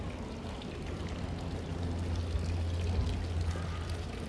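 Water from a fountain's spouts pouring into its basin, a steady splashing, over a low steady rumble.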